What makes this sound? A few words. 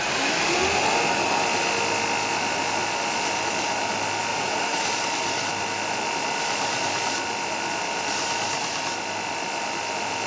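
belt grinder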